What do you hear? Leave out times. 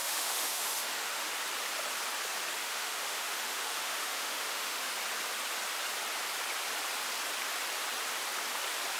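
Steady rush of water from a flowing forest stream.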